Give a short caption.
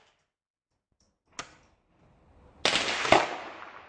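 Single .22 LR rimfire shots, CCI standard-velocity ammunition, fired from an AR-15 fitted with an NEA .22 conversion unit.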